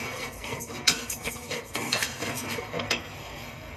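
Chopsticks stirring and scraping coarse salt as it dry-roasts in a stainless-steel pot, with the grains rasping and the sticks clicking against the metal. The salt is being dried out until it turns white. The stirring thins out and stops near the end.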